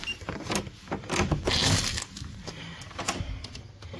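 Hotel room door's key-card lock being opened: a short faint tone near the start as the card is held to the reader, scattered clicks, then a louder clatter of latch and handle about one and a half seconds in as the door is pushed open.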